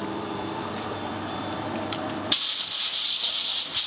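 Steady workshop machine hum, with a few light clicks, then about two and a half seconds in a loud burst of pressurised spray hissing that cuts off abruptly after under two seconds.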